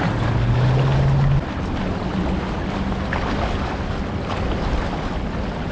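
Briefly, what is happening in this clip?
Wind buffeting the microphone over small waves lapping at the shoreline, with a few soft thumps.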